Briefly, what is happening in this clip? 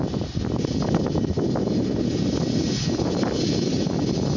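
Deutz-Fahr Agrotron 7250 TTV tractor working under load, pulling a rotary power harrow with a disc harrow through tilled soil: a loud, continuous diesel engine rumble, rough and uneven in level.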